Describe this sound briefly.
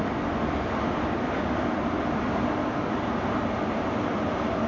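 GWR High Speed Train running past: a steady, loud rushing rumble of Mark 3 coach wheels on the rails, with a low hum from the Class 43 diesel power car at its rear.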